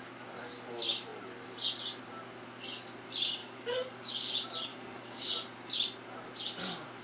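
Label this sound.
baby bird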